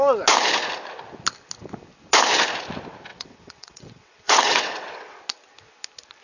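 Handgun fired three times, about two seconds apart, each shot echoing and fading away. Faint sharp ticks are heard between the shots.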